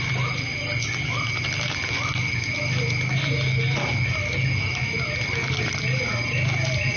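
Soft rustling and small crinkling clicks of a clear plastic grafting strip as it is wrapped and tied around a durian graft, with one brief louder rustle about half a second in. Under it runs a steady, high chirring of night insects.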